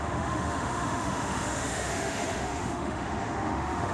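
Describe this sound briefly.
Scania R500 truck with an open exhaust pipe, its V8 diesel pulling away and accelerating hard through the gears. The loud exhaust note climbs, drops at each shift, and swells again as the truck passes close by.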